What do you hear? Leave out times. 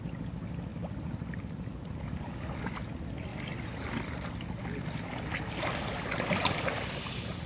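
Waves washing on a beach over a steady low rumble.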